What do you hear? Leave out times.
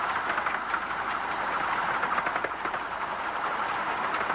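RH&DR No.5 Hercules, a 15-inch gauge 4-8-2 steam locomotive, running along the line.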